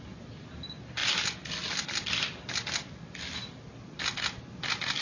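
Camera shutters firing in repeated rapid bursts, one cluster of clicks after another, with a few short faint high beeps between them.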